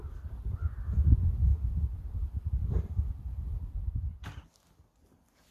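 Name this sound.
keys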